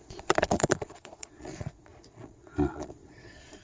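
Handling noise of a phone being moved and pulled out of a tight space among foam blocks: a quick run of knocks and rubbing in the first two seconds, then quieter scuffing.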